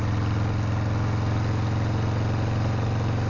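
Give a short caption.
Cruiser motorcycle engine running under way, a steady throb under rushing wind.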